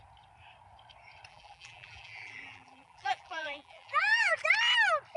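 A young child's high-pitched wordless cries: two short ones about three seconds in, then three long squeals near the end, each rising and falling.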